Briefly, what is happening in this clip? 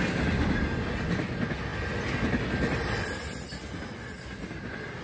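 Double-stacked container freight train rolling past at close range: a steady, loud rumble of wagons and wheels on the rails, with sharp clicks from the wheels and a faint steady high squeal.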